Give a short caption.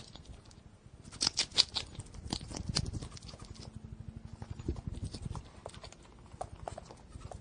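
Hedgehog making faint, irregular short clicks and small noises.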